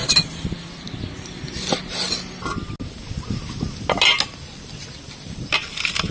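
A cleaver chopping through eel pieces on a wooden board, a few sharp knocks, then a handful of metallic clinks of a utensil against a stainless steel pot of soup.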